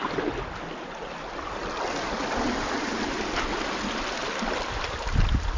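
Water rushing and splashing among rocks, a steady noisy wash; a deeper low rumble joins it about four and a half seconds in.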